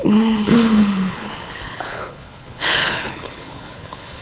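A woman laughing softly to herself: two drawn-out voiced notes in the first second, then a breathy, sigh-like exhale about three seconds in.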